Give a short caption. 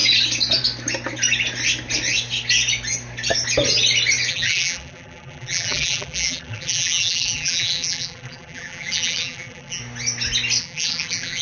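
A flock of lovebirds chattering and screeching in an aviary, a dense run of high-pitched squawks in quick bursts with brief lulls, over a steady low hum.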